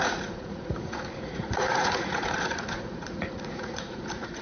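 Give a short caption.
Clear plastic bag crinkling and rustling faintly in scattered small crackles as the model airplane fuselage inside it is handled.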